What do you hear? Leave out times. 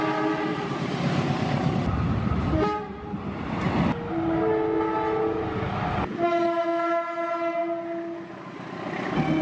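Air horns of GE U18C/U20C diesel locomotives (Indonesian CC 201 and CC 203 classes) sounding a string of blasts, each a chord of several steady tones, with abrupt changes from one blast to the next. Train running noise fills some of the gaps between blasts.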